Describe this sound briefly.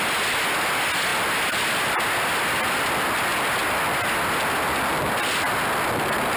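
Steady loud rushing of airflow over a radio-control jet's onboard camera in flight, mixed with the jet's engine noise, with no clear tone or pitch change.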